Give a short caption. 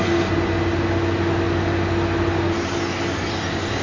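Steady machinery hum of an automated plating line, with a few steady tones that shift in level and pitch several times.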